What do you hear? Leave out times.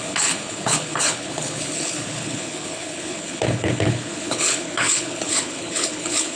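Plastic spatula scraping ground spice paste off a stone mortar (cobek), in a long run of short, sharp scrapes and knocks.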